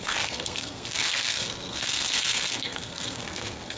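Gloved hands squishing and mixing a tray of cooked rice, egg, turkey and vegetables: soft crinkling and squelching in a few bursts, loudest about a second in.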